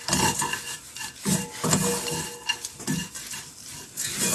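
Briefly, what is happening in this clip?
Dried anchovies being stir-fried in a soy-sauce glaze, tossed with wooden chopsticks: rapid, uneven scraping and clattering of the chopsticks against the pan and the anchovies.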